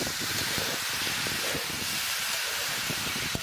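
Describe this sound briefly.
Fusilli pasta and vegetables sizzling in a hot wok with soy sauce just added: a steady hiss with crackling.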